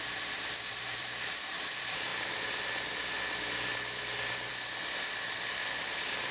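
Edge belt sander running with a steady hiss and a thin steady whine as plywood drawer parts are pressed against the moving belt to round over and smooth the edges.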